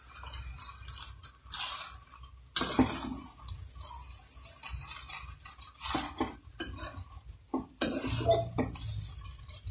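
A steel slotted spoon scrapes and clinks against a steel kadai as crumbled idiyappam is tossed and mixed. The strokes are uneven and stop and start abruptly a few times.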